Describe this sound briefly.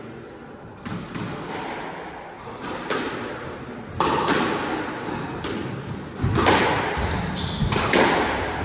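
Squash rally.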